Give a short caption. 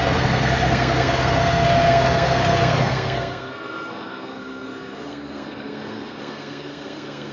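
John Deere 3038E compact tractor's three-cylinder diesel engine running steadily at idle, with a few sharp metal clanks as the loader works the plow blade's mount.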